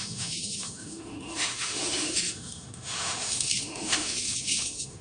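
A hand squeezing and mixing moist grated bottle gourd with gram flour and spices on a plate: soft, wet rustling strokes that come unevenly throughout.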